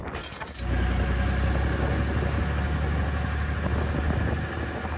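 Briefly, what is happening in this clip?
A chain load binder being levered tight with a cheater bar: a series of sharp metal clicks and knocks with chain clinking.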